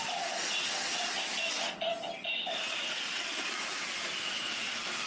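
Small electric motors and gearboxes of an RC stunt car whining steadily as its roller wheels run over floor tiles, with a brief drop about two seconds in.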